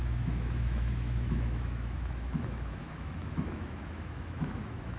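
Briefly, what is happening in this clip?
Steady rain falling, with scattered drops ticking sharply.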